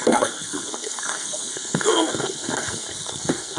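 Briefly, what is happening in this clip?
A landing net with a fish in it being swung aboard a boat.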